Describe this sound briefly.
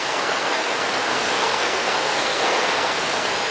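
An EN57 electric multiple unit approaching on the rails.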